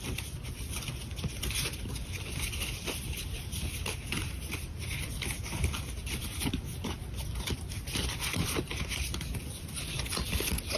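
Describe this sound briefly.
Magic: The Gathering trading cards being handled on a playmat as they are gathered and straightened.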